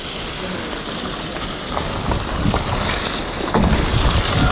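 Wind rushing over a GoPro action camera's microphone: a steady hiss with low buffeting that grows stronger about three and a half seconds in, and a few scattered light knocks.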